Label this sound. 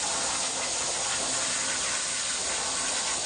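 plasma cutter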